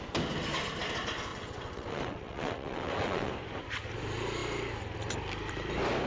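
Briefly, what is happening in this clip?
Motorcycle engine running at riding speed, with wind rumbling on a helmet-mounted action camera's external microphone.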